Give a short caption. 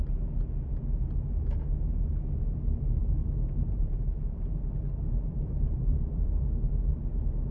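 Steady low rumble of a car's engine and tyres heard from inside the cabin, cruising in third gear at about 30 to 40 km/h.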